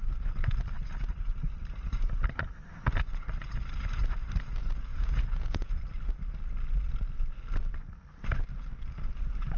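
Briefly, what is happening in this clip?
Mountain bike rolling fast down a gravel trail: a steady low rumble of wind buffeting the microphone and tyres on gravel, with frequent sharp clicks and rattles from the bike over the rough ground.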